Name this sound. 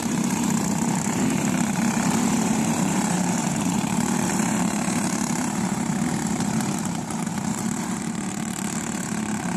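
kart engine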